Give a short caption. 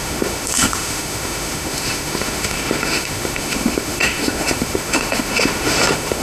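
Chewing of soft chocolate sponge cake with cream filling, with many short wet mouth clicks and smacks.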